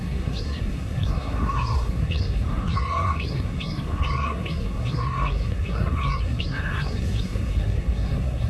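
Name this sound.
bird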